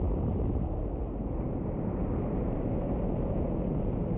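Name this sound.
wind noise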